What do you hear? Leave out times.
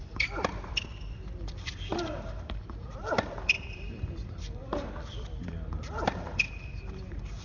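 A long tennis rally heard from courtside.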